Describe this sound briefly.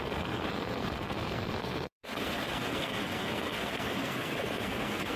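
Heavy rain falling steadily.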